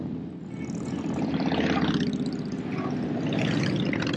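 Motorcycles riding past one after another, each engine swelling and fading as it goes by, with louder passes about one and a half seconds in and again about three and a half seconds in.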